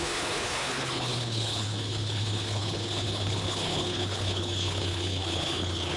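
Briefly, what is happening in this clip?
Turbocharged 6-litre LS V8 in a Chevy Tahoe running on a chassis dyno.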